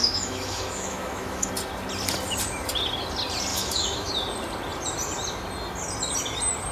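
Small songbirds chirping and twittering, many short quick calls from several birds overlapping one another.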